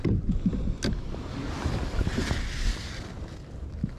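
Landing a sea bream at a fishing kayak: two sharp knocks against the plastic hull near the start, then a short splash of water about two seconds in, over low wind rumble on the microphone.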